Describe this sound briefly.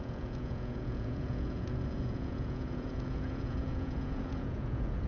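A 1992 Geo Metro XFi's 1.0-litre three-cylinder engine on a full-throttle acceleration run from a standstill, heard from inside the cabin. The revs climb in each gear with three upshifts.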